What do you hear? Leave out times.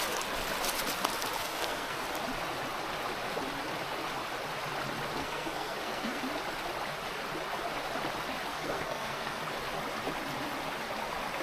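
A mountain stream rushing steadily.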